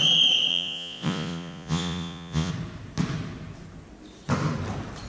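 A referee's whistle blows once for about a second, the volleyball referee's signal for the serve. Then a volleyball is bounced on the sports-hall floor: four thumps about two-thirds of a second apart, and one more near the end.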